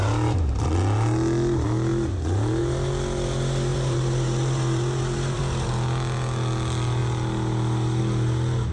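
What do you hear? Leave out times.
Mud truck's engine revving hard as it runs through a mud pit.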